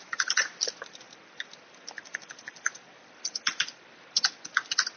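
Typing on a computer keyboard: a quick run of key clicks at the start, a few scattered keystrokes, then another quick run from about three and a half seconds in.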